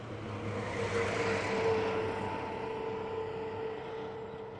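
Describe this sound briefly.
Two road vehicles passing one after the other on an asphalt highway.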